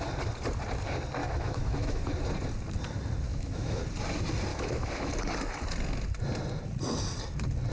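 Mountain bike riding fast down a dirt singletrack: tyres running over the dirt and the bike rattling over bumps in a steady stream of clicks and knocks, with wind rumbling on the action camera's microphone.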